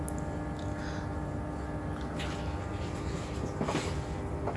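Steady low hum inside an LNER InterCity 225 passenger coach, with several steady tones and a low rumble, and a few faint clicks near the start and about three and a half seconds in.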